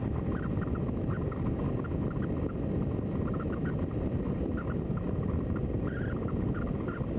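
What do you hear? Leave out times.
Motorcycle on the move heard from an on-board camera: a steady, loud rumble of wind on the microphone with the engine running underneath, no change in pace.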